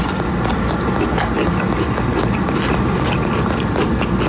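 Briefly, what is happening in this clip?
A person chewing fried fish, with faint scattered clicks and light scrapes as a plastic fork picks food from a foam takeout box.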